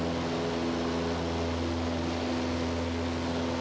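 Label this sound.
airplane engine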